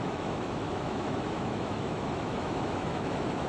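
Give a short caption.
Motorcycle riding at about 60 mph, heard mostly as steady wind rushing over the microphone.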